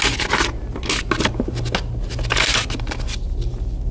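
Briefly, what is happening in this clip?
A square sheet of origami paper being folded and creased by hand: faint, short paper rustles and swishes at irregular intervals as the diagonal folds are made and pressed flat.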